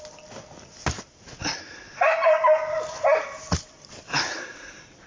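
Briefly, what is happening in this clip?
Hunting dog barking in three bouts of rapid barks, baying at a marten it has treed, with a few sharp clicks between the bouts.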